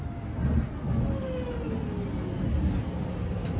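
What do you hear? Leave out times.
Road traffic.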